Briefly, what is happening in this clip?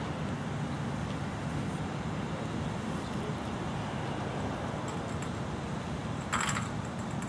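Steady outdoor background rumble and hiss.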